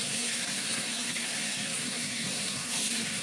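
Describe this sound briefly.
White tofu cubes frying in hot oil in a wok: a steady, loud sizzle that flares up briefly several times as more cubes are dropped in. A steady low hum runs underneath.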